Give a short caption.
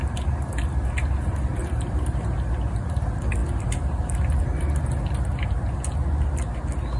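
Feral tabby cat eating wet canned food from a plate: soft, irregular chewing and smacking clicks, over a steady low rumble.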